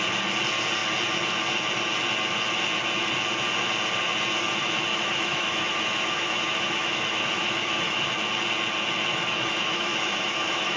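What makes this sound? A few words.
lathe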